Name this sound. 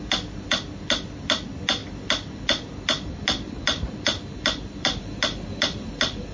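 metronome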